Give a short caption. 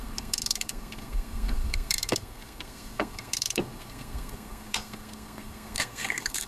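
Hand tools on metal: scattered clicks and clinks, with several short bursts of rapid clicking from a ratchet being worked as a spark plug is turned into the cylinder head.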